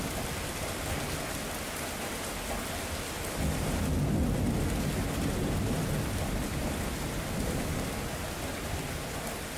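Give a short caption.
Steady rainfall hissing throughout, with low rolls of thunder swelling and fading several times.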